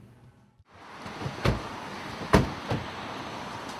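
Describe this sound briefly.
Car doors shutting.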